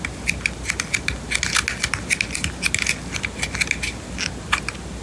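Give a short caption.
Fingers and thumbs rubbing and pressing on the engraved stainless steel plates of a Ridge wallet.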